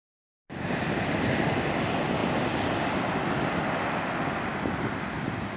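Ocean surf breaking and washing up the beach in a steady rush. Wind buffets the microphone with an uneven low rumble. The sound starts just under half a second in.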